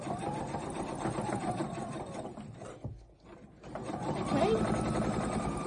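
Husqvarna Viking electric sewing machine stitching through thick layers of polar fleece. It stops briefly about two and a half seconds in, then runs again, back and forth, to lock the end of the seam.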